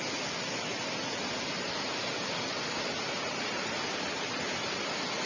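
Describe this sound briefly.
Waterfall rushing steadily as a cascade pours into a rock pool.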